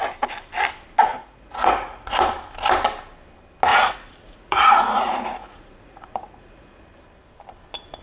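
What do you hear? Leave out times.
A serrated kitchen knife cutting and dicing a red bell pepper on a cutting board. It starts with quick light strokes.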